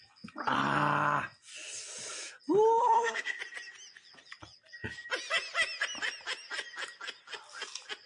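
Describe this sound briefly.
A man laughing in several bursts.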